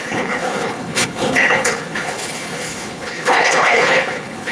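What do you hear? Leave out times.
Metal platform bed frame parts being fitted by hand: a few short scrapes and clinks of steel rubbing and knocking together.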